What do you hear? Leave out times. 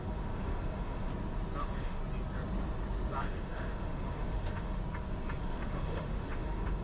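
Steady low rumble of engine and road noise inside a semi truck's cab at highway speed.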